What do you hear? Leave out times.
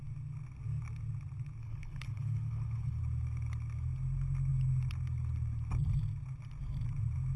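Car engine idling, low and steady, picked up by a camera on the car's front fender.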